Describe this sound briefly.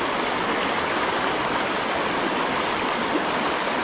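River current running in an even, steady rush of water.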